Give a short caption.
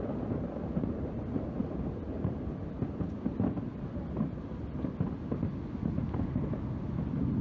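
Aerial fireworks bursting: a continuous rumble of overlapping booms with many irregular sharp reports on top.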